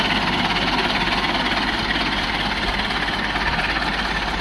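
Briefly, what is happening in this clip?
Diesel tractor engines running steadily as the tractors haul a trailer load of earth.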